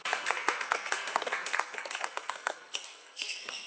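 Spectators clapping for about two and a half seconds after a point in a table tennis match. Near the end, short high squeaks come in as the next rally starts, typical of sports shoes on the hall floor.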